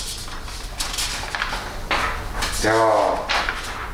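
Sheets of paper rustling and crinkling in several short bursts as they are handled and leafed through.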